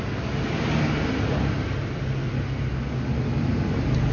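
Street traffic noise from motorbikes, a steady low engine hum, with a few faint clicks near the end.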